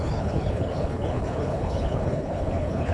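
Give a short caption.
Birds chirping over the steady low rumble of a distant Airbus A320-family jetliner's engines as it comes in to land, with a steady fast high-pitched pulsing behind.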